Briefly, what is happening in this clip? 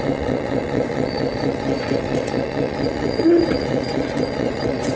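Radio-controlled model excavator running steadily while it digs, an even, rapidly pulsing engine-like drone.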